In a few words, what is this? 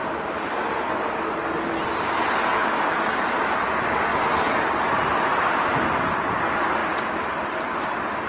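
rumble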